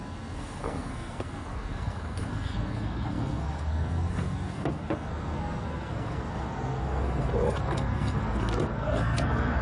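Low rumble of a car running, growing slowly louder, with a few sharp clicks about five seconds in and one more near the end.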